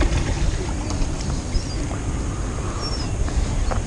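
Low wind rumble on the microphone, with scattered light clicks and a couple of faint, short, high chirps.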